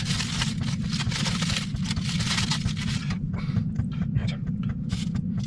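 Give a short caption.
Aluminium foil crinkling and rustling as a foil-wrapped package of sliced ham is opened by hand, in two long stretches.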